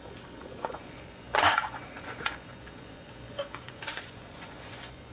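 Metal parts of a break-action gun with a homemade rebar barrel being handled: one sharp metallic clack about a second in, then a few lighter clicks.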